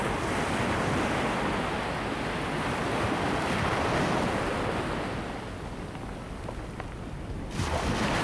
Checheng Township, Pingtung County - at the seaside
at the seaside, wind sound, Sound of the waves
Zoom H2n MS+XY
Pingtung County, Taiwan, 2 April 2018, ~17:00